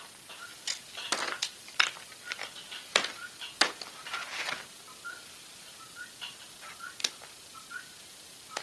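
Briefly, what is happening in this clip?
Lumps of baked bituminous coal and coke clicking and crunching against each other as hands sort through them on a paper sheet, with some paper crinkling.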